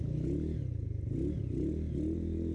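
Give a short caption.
Honda Win motorcycle's single-cylinder engine running as the bike is ridden over a rough dirt trail, with clattering from the bike over the bumps.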